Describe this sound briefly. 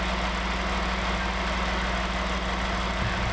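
Fire engine's diesel engine idling steadily.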